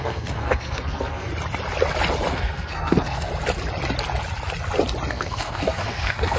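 Wind rumbling on the microphone, with scattered small splashes and rustles from feet wading through shallow muddy water and tall grass.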